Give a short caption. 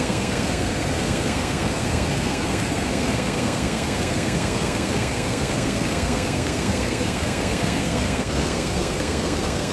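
Small waterfall and rocky stream cascade rushing steadily.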